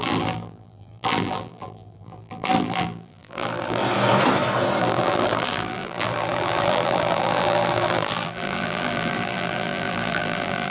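Notebook-making machines at work: about five sharp mechanical clunks roughly a second apart from a notebook stitching machine, then a steady electric machine running for most of the rest.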